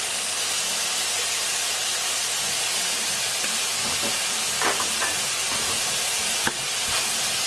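Meat and vegetables sizzling steadily in a stainless steel frying pan over high heat. A few light knocks and scrapes from stirring come in the second half.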